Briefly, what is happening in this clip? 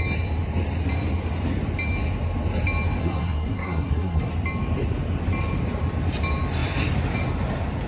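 CSX freight locomotives' air horn sounding a long chord.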